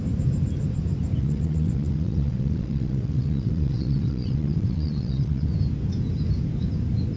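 Outdoor pond-side ambience: a steady low rumble, with a high, rapidly pulsing insect trill that stops about one and a half seconds in. Faint small-bird chirps follow through the middle.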